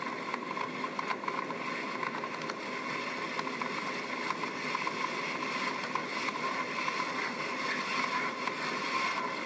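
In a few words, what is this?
UTV engine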